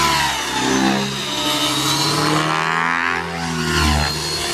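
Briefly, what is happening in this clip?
Electric T-Rex 600E RC helicopter flying aerobatics: the rotor's buzz and a high motor whine rise and fall in pitch again and again as it throws itself through manoeuvres.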